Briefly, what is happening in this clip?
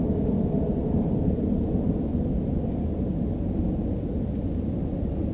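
Steady low rumble of wind buffeting the kayak-mounted camera's microphone.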